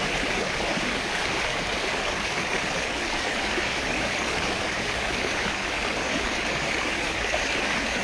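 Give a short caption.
Steady rain falling onto lake water, an even hiss that holds without a break.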